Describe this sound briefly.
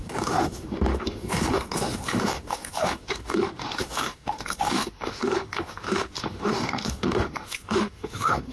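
Chalk being bitten and chewed close to the microphone: a dense, steady run of quick crackly crunches and mouth clicks.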